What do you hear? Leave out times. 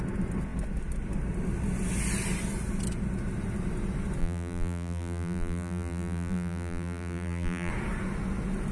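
Steady engine and tyre noise inside a moving car's cabin, with a constant low hum.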